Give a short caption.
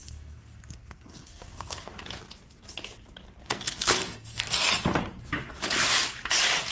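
Gift-wrapping paper being torn and crumpled by hand as it is pulled off a box.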